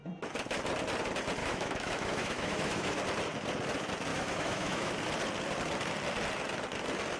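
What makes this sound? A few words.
firecrackers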